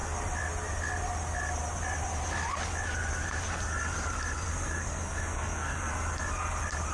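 Hounds baying in the distance, drawn-out wavering cries, over a steady high drone of insects with a faint chirp repeating about twice a second.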